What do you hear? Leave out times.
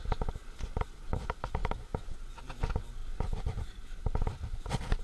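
Irregular knocks, bumps and rubbing from a handheld camera being moved and swung about: handling noise on its microphone.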